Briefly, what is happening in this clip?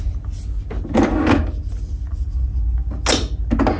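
Clicks and thunks as a coffee capsule is loaded into a Nespresso Creatista Plus machine. There are a few scattered handling knocks.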